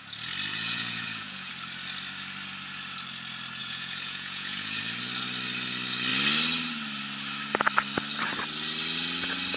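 Engine of a modified Suzuki Sidekick off-road vehicle revving up and down under load as it climbs out of a water-filled ditch, rising sharply about five and a half seconds in and then holding a steady note. A quick cluster of sharp knocks comes about seven and a half seconds in.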